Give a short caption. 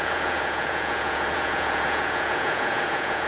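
HB-E300 series Resort View Furusato hybrid railcar creeping into the platform: steady train running noise with several held tones.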